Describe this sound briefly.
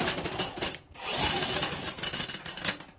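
Milwaukee M18 FUEL cordless drain snake running, spinning its cable down a bathtub drain. It starts and stops in short bursts several times.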